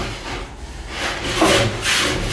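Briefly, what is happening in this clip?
Hand plane shaving the edges of a hardwood frame: a run of repeated scraping strokes of the blade across the wood.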